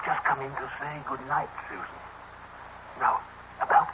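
A man and a young girl imitating monkey chatter with their voices, in short, quick bursts of pitched vocal noise: a cluster in the first second and a half, then a couple more near the end.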